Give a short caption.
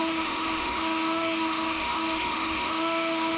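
Random orbital sander sanding a round wooden dowel.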